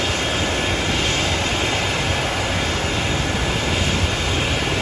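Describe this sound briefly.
Rescue helicopter running on the ground, turbine engines and main rotor turning, with a steady high turbine whine over the rotor noise.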